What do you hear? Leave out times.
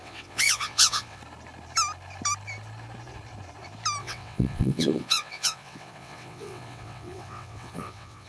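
Squeaky ball squeaking in short, irregular squeaks, about a dozen, as a German Shepherd chews it.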